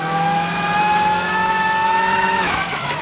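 A Ford Focus RS WRC rally car's turbocharged four-cylinder engine at full throttle, heard inside the cabin. Its pitch climbs steadily as it pulls through one gear, then drops sharply about two and a half seconds in as a high, wavering whistle comes in.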